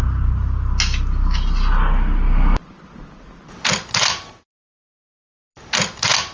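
Camera shutter clicks, two double clicks about two seconds apart, the loudest sounds here. Before them a steady low hum with a couple of light clinks of a ladle and fork on a plate, which cuts off suddenly.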